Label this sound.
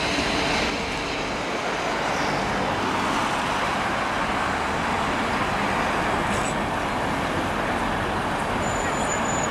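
road traffic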